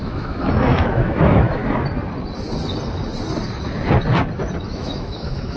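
Skis sliding over groomed, corduroy snow in a steady rumble, with two louder scraping swooshes as the edges bite into turns, a long one about half a second in and a short, sharp one about three and a half seconds in.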